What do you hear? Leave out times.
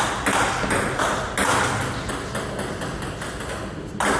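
Table tennis rally: the celluloid/plastic ball clicking off the paddles and bouncing on the table in a quick back-and-forth.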